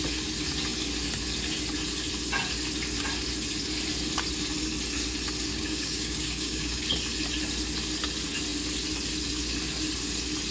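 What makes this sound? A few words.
background noise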